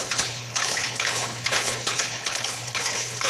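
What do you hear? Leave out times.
Automated packaging machine running its cycle: a fast, steady, rhythmic clatter of clicks and knocks from its hose-fed actuators, over a continuous low hum.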